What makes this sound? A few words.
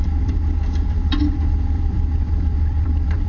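boat engine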